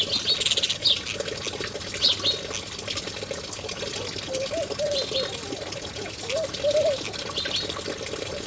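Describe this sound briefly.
House sparrows chirping in short, repeated notes over steady trickling water.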